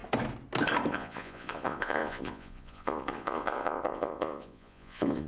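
Hollow poplar-wood clogs knocking and scraping against each other and a wooden workbench as they are handled: a run of dull wooden thunks and rubs, with one sharp knock near the end.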